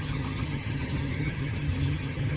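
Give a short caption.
Coal train's hopper cars rolling past on the rails.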